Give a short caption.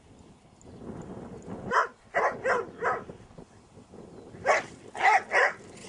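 Belgian Shepherd dog (Groenendael) barking in two bursts of about four sharp barks each.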